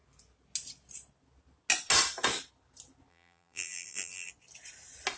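Metal knife and fork clinking and scraping against a plate while cutting food. A quick run of three sharp clinks about one and a half seconds in is the loudest part, followed by scraping and a few lighter taps.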